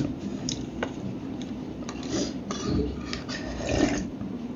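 Eating noises: short clicks of a fork against a plastic bowl, mixed with slurping and mouth sounds, and a longer sip near the end as broth is drunk straight from the bowl.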